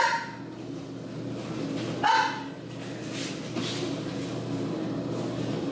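Two short, sharp kiai shouts from aikido practitioners exchanging a technique, one right at the start and one about two seconds in, each falling in pitch. A steady low hum runs underneath, and faint knocks of feet and bodies on the tatami follow.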